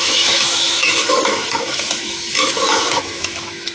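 Minced meat being stirred into onions frying in ghee in a metal pot: a soft sizzle, with a metal spoon clicking and scraping against the pot several times.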